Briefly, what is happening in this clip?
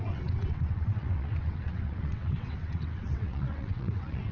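Outdoor rumble on the microphone with scattered short knocks and faint voices of people nearby.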